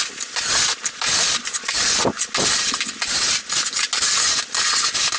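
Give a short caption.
Snowcaster wheeled snow pusher's blade scraping and crunching over a thin layer of snow on a concrete driveway in irregular strokes as it is pushed along.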